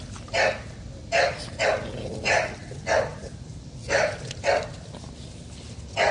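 American Bully puppy barking: about nine short barks spaced irregularly, with a pause of over a second late on before two more close together.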